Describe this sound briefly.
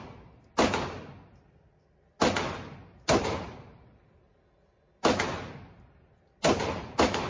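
Semi-automatic pistol fired at an indoor range.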